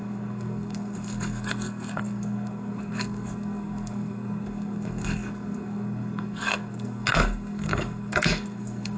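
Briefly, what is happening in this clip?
Scattered crunches and sharp snaps from a paring knife cutting through a ruffed grouse carcass and its thigh joint being cracked, on a plastic cutting board, over a steady low electrical hum.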